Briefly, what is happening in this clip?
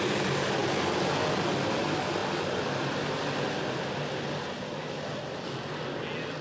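A field of 358 Modified dirt-track race cars running at speed, their 358-cubic-inch V8 engines loud and continuous.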